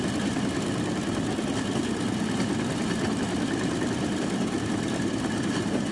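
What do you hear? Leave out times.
8 hp Briggs & Stratton single-cylinder engine on a homemade rail kart, running steadily and loudly under load as the kart rolls along the rails.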